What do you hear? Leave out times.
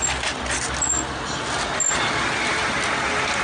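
Large plastic toy trucks being handled and pushed on concrete: plastic clatter and rolling wheels.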